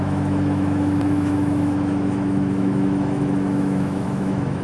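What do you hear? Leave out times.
A motor running steadily nearby: an even low hum over background noise.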